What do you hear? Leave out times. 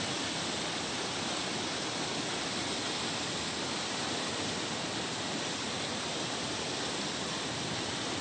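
Fast mountain river rushing over boulders in white-water rapids, a steady loud churning.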